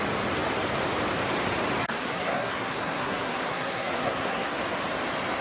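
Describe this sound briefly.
Waterfall and its stream cascading over rocks: a steady rush of falling water.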